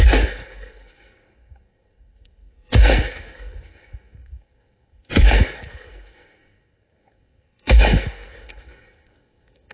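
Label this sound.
revolver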